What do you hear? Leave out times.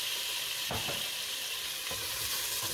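Chopped onions sizzling in hot oil in a steel pot.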